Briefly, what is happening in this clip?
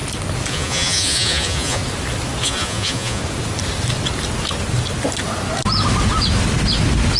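Crunchy grilled fish bones being bitten and chewed: scattered sharp crunches and clicks.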